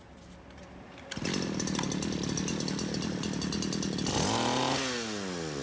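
Modified Robin 411 two-stroke brush-cutter engine starting up about one and a half seconds in and running steadily, then revved by hand near the end, its pitch falling and rising again.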